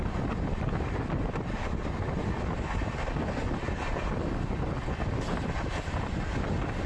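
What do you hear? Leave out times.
Moving Indian Railways express train heard from inside the coach: a steady, loud rush of running noise, with wind buffeting the microphone.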